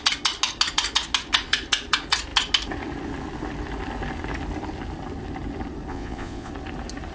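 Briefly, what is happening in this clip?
Cooking sounds at a ceramic clay pot of rice porridge on a gas stove. First come scattered clinks and knocks of utensils and dishes.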